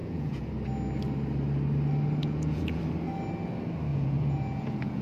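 Steady drone of a Toyota Hilux Revo pickup heard from inside the cabin while driving: engine hum and road noise at a constant speed, with one sharp click near the end.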